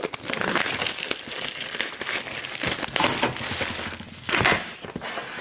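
Clear plastic shrink-wrap being peeled off a cardboard box, crinkling and crackling continuously with many small sharp crackles.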